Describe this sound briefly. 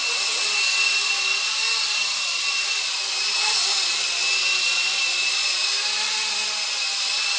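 Blade 120 SR micro RC helicopter in flight: a steady high-pitched whine from its electric motors and spinning rotor, the pitch wavering slightly as the throttle changes.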